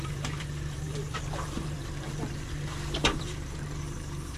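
Boat's outboard motor running steadily with an even low hum, with a few brief knocks and clicks over it, the loudest about three seconds in.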